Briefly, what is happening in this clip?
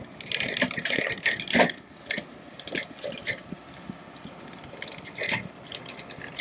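Tractor-mounted chain slasher (Griffith Jungle Buster) cutting through gorse: irregular cracking, snapping and clattering as its chain rotor smashes the woody stems, over a steady machine noise.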